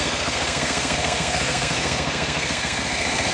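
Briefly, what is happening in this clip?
Engine-driven homemade band sawmill running steadily with a rapid pulsing beat as its band blade saws lengthwise through a teak log.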